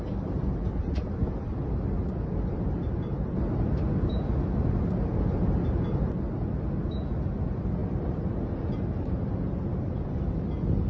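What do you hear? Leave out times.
Steady, loud low rumbling noise.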